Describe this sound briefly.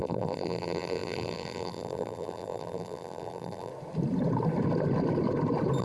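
Scuba diver breathing through a regulator underwater, about four slow breath cycles: each a bubbly, gurgling rumble of exhaled bubbles and a short high hiss of air drawn through the regulator.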